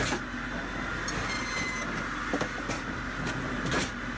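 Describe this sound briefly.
Posch SpaltFix S-375 firewood processor running, a steady machine drone with frequent knocks and clatter of wood.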